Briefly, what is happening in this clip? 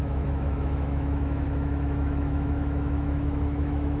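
Alexander Dennis Enviro400 double-decker bus heard from inside the upper deck while under way: a steady low rumble of engine and road noise.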